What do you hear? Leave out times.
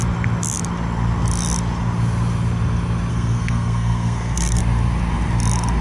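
Spinning rod and reel worked while a hooked bass is played on the line.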